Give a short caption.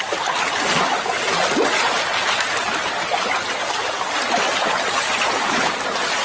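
Gently moving water lapping and trickling without a break.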